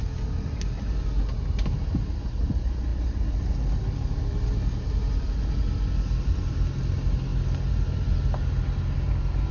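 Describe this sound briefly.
Steady low rumble of a car driving, heard from inside the cabin: engine and tyre noise on the road, with a faint wavering whine above it.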